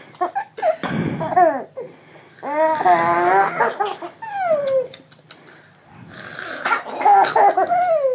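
Baby laughing in several bursts while being tickled, some bursts trailing off in long falling notes.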